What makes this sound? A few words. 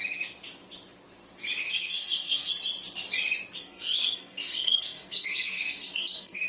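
finch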